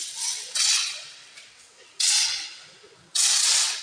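Air gun shots on an indoor range from several competitors, irregularly spaced: one faint shot at the start, then three louder ones, each a sharp crack whose hiss fades over about half a second.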